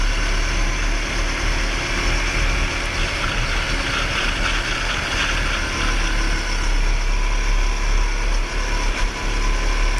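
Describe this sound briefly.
Go-kart engine running at speed, heard from the driver's seat, its pitch rising and falling as the revs change through the corners.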